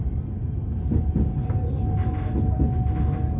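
Inside an Alstom Citadis Dualis tram-train running on the line: a steady low rumble from the wheels and running gear, with a steady whine that grows a little stronger about one and a half seconds in. A few short knocks from the track come through it.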